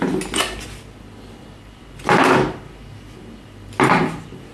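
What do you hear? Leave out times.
Handling knocks and clatters of a Parkside PSTK 800 corded jigsaw's plastic housing as it is turned over in the hands, with the tool switched off.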